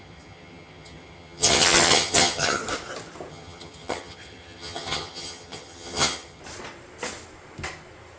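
Large brown paper grocery bag crumpling loudly for about a second as it is crushed under a cat, about one and a half seconds in, followed by scattered lighter crinkles and rustles of the paper as the cats move on and around it.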